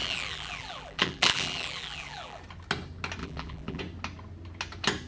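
Power impact wrench spinning off a truck wheel's lug nuts in several short bursts. Each burst ends in a falling whine as the motor winds down after the trigger is released.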